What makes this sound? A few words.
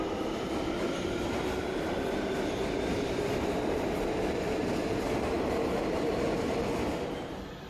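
subway train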